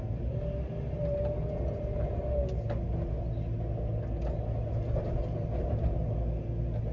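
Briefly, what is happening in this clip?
Hitachi 14-tonne excavator running steadily under its operator, with a low engine rumble and a higher whine that comes and goes, and a few faint clicks.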